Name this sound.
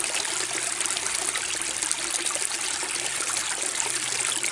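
water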